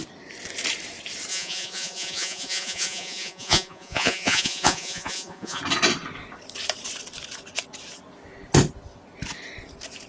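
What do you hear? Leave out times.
Plastic wrapping crinkling and tearing as a sealed box of Bowman baseball card packs is opened and its wrapped jumbo packs are handled.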